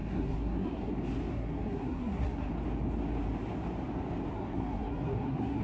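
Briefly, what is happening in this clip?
Inside a SEPTA Broad Street Line subway car running between stations: steady rumble and rail noise of the wheels on the track, with a few faint clicks.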